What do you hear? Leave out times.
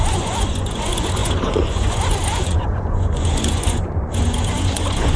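Baitcasting reel being cranked steadily as a hooked bass is reeled in, with the fish splashing at the surface.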